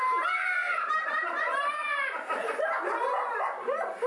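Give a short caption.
Several people's voices laughing and chattering over one another, with no clear words.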